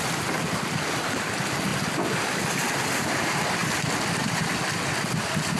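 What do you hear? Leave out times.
Small sea waves washing against a rocky shore, with wind buffeting the microphone in uneven low rumbles throughout.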